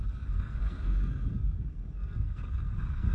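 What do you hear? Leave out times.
Wind buffeting the microphone of a camera riding down a ski slope, with the hiss and scrape of edges on packed snow swelling and fading through the turns.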